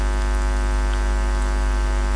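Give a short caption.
Steady low electrical mains hum with a stack of even overtones, unchanging throughout, with a few faint ticks over it.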